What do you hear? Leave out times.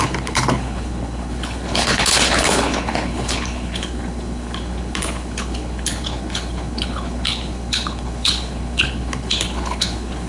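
A cat eating from a small porcelain dish: quiet chewing with irregular sharp clicks and smacks.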